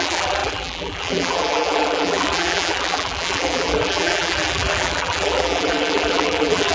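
Rotary hammer drill running against a brick wall in surges, its motor sound swelling and easing about every two seconds.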